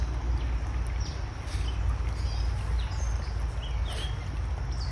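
Shallow rocky creek running steadily, over a constant low rumble on the microphone.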